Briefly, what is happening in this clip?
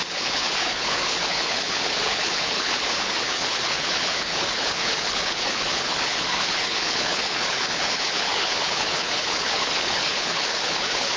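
Heavy rain pouring steadily onto trees and foliage, a continuous even hiss.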